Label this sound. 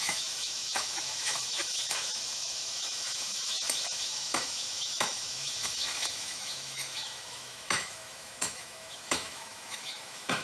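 hoe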